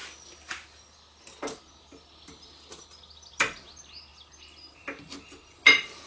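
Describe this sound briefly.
Sharp metallic clicks and clacks of a new rear brake pad being pushed into the caliper bracket and its pad clips.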